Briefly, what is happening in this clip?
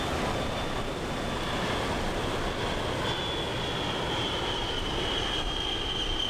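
An A-10 Thunderbolt II's twin TF34 turbofan engines whining on a low pass. A loud rush of jet noise sits under a high whine that slides slowly lower in pitch as the jet comes by and moves away.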